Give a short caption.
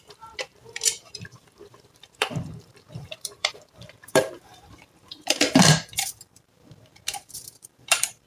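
Aluminium pressure cooker lid being fitted into the pot and locked shut: a scattering of short metal clicks and clanks.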